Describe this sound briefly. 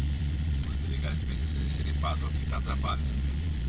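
An engine idling with a steady, unchanging low drone.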